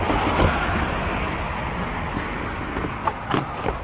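Outdoor ambience of insects, crickets or similar, chirping steadily and evenly, with a few short knocks and clunks about half a second in and several more near the end.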